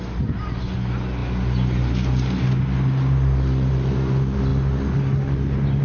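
An engine running steadily with a low hum. The hum swells about a second in and cuts off suddenly at the end.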